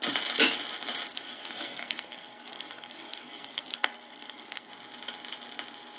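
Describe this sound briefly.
Vintage BSR automatic turntable starting up.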